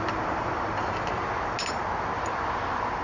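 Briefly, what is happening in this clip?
Steady rushing noise throughout.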